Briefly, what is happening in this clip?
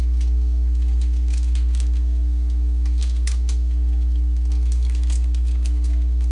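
Computer keyboard typing: scattered runs of key clicks, over a steady low electrical hum.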